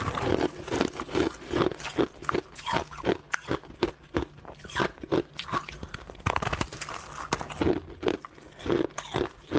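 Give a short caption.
Crushed, shaved ice being bitten and chewed.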